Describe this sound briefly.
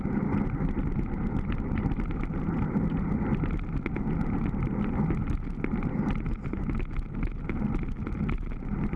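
Surly Moonlander fat bike riding over snow: a steady, loud, muffled rumble of the fat tyres and drivetrain, heard from a camera mounted on the bike.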